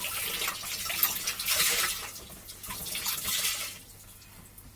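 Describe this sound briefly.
Wet laundry being lifted out of the rinse water in a twin-tub washing machine's wash tub: irregular splashing and dripping in surges with short pauses, over a faint steady low hum.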